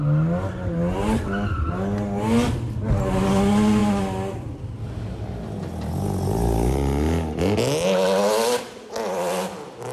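Sports car drifting: the engine revs rise and fall over and over, with tyres squealing and skidding on the tarmac as the car slides sideways.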